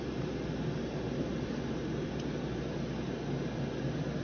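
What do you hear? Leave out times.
Steady low rumble of an idling vehicle engine, with a few sharp clicks.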